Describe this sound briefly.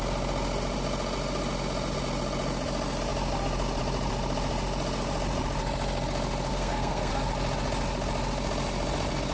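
Diesel engines of a JCB 3DX backhoe loader and a tractor running steadily as the backhoe loads mud into a tractor trolley.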